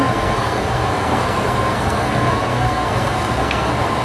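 Steady background hum and hiss of the room with a faint, steady high tone and no distinct sound event.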